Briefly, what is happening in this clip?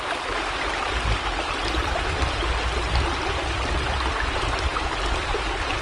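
Shallow rocky stream running and burbling, a steady faint sound of flowing water throughout.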